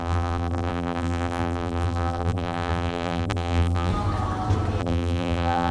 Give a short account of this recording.
Walking in the temple, Zoom H4n + Rode NT4